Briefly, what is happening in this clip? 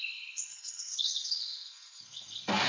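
Birds chirping faintly.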